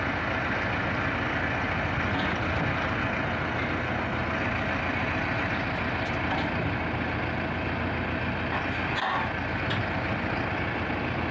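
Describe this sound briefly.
Diesel tractor engine running steadily as it pulls a tractor-mounted road grader.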